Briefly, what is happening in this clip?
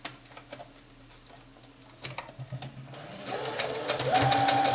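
Small household electric sewing machine stitching knit fabric in two runs.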